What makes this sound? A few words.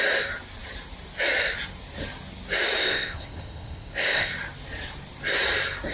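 breathing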